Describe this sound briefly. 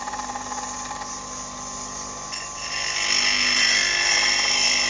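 Tungsten-carbide-tipped planer blade ground against the face of a motor-driven grinding wheel: a loud, high grinding noise in three long passes.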